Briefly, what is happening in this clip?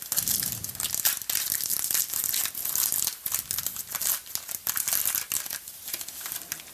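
A foil trading-card pack being torn open by hand.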